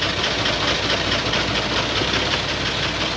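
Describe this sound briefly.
A car engine idling, with a fast, even ticking.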